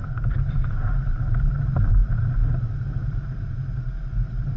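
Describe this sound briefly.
Jeep Wrangler driving slowly over a rocky dirt trail, heard from a hood-mounted camera: a steady low rumble of engine and running gear, with occasional knocks as the wheels go over rocks.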